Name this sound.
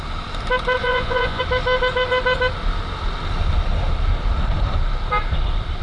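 vehicle horn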